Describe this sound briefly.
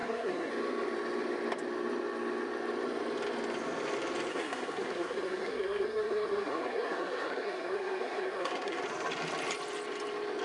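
1930s turret lathe running under power, its straight-cut headstock gears turning in the open gearbox: a steady mechanical hum of several held tones.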